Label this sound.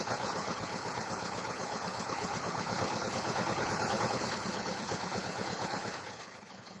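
tractor engine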